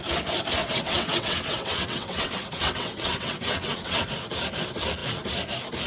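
A stiff hand brush scrubbing quickly back and forth across a wooden deck board in a fast, even rhythm of rasping strokes, scouring off old deck paint that has been softened with a torch.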